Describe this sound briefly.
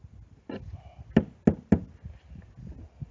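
Hammer striking nails into the wooden gunwale of an old rowboat: a few scattered knocks.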